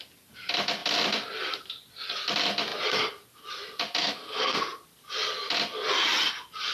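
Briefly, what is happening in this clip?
A man breathing hard with the effort of pull-ups.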